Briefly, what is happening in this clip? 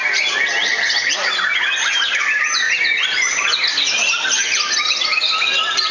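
Many caged white-rumped shamas singing at once: a dense, unbroken tangle of overlapping whistles, trills and chirps.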